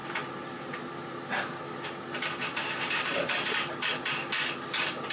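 Small irregular metallic clicks and taps of a wing nut and washer being threaded and tightened by hand onto a bolt under a wooden table, sparse at first and coming quickly for a couple of seconds past the middle.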